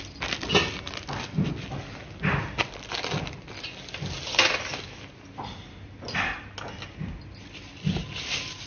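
Clear plastic bags and wrapping crinkling and rustling as wrapped clothes are handled and rummaged through, in irregular bursts.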